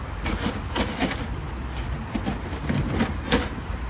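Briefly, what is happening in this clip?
Chicken frying in hot oil: a steady sizzle with scattered sharp crackles and clicks.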